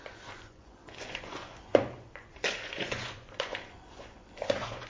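Shredded raw-vegetable salad with roasted peanuts being tossed with serving utensils in a mixing bowl: irregular rustling of the cabbage and carrots, with a few sharp clicks of the utensils.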